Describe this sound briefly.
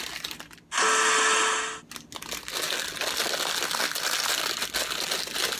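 Clear plastic packaging bag crinkling as it is handled and worked open.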